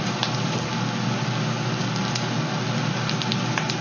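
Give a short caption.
Chicken feet sizzling as they cook, over a steady low hum.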